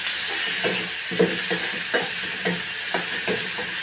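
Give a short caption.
Chopped tomatoes hitting hot oil in a metal kadai with a sudden sizzle, settling into a steady frying hiss.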